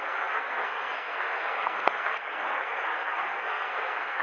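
Shallow mountain stream rushing over a pebble bed, a steady hiss of moving water close to the microphone, with a couple of small knocks about two seconds in.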